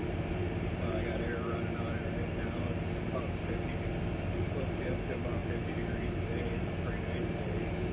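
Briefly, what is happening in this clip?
Tractor engine running steadily under way on the road, heard from the driver's seat, a constant even hum.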